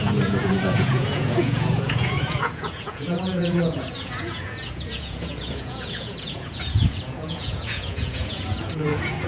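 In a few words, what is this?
bird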